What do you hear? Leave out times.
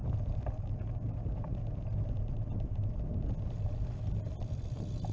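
Loud steady rumble with dense rattling from a bicycle-mounted camera riding over cobblestones, the bike and mount shaking on the pavé.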